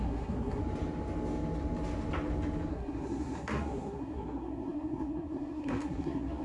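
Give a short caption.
Passenger lift running: a steady electric hum with a few short clicks.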